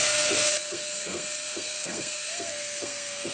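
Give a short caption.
Wet/dry shop vacuum motor starting and spinning up to a steady whine, used to clean sanding dust off a fiberglassed boat roof.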